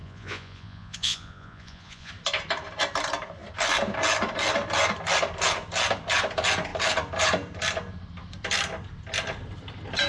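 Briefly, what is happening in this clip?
Hand ratchet wrench run back and forth to drive bolts home.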